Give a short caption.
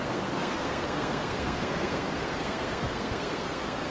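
Steady, even rushing noise with no breaks or swells, like running water or hiss.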